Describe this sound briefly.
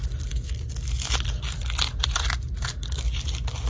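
Clear plastic wrapper crinkling and tearing as it is peeled open by hand, in quick irregular crackles, over a steady low hum.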